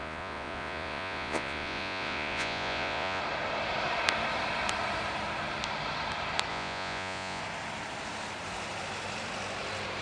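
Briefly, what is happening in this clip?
Engines of a Boeing 777-200ER running as the airliner rolls out after landing and slows to taxi: a steady jet rumble and whine.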